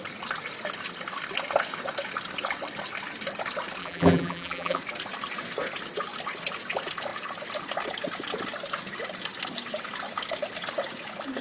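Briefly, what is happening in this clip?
Steady trickle of running water.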